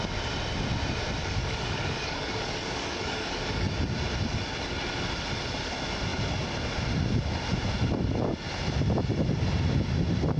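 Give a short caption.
Container flat wagons of a long freight train rolling past.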